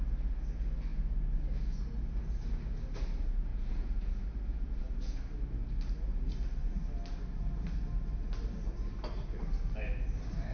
Newton Abbot Pumpkin Cafe at railway station
Newton Abbot, Devon, UK